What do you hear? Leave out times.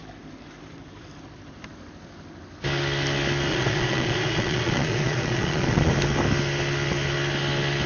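A small boat's outboard motor running at a steady pitch over wind and water noise.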